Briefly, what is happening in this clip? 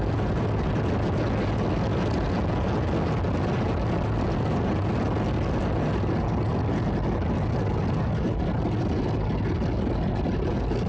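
Airliner's jet engines running at high power on the takeoff roll, heard from inside the cabin as a steady, loud noise with a deep rumble underneath and a faint steady whine.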